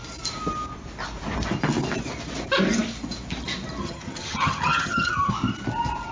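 Small dog whining in high, thin, drawn-out tones while playing fetch with a plush toy: one long whine at the start and a cluster of wavering whines in the second half, with a few soft thumps of paws and toy on the carpet in between.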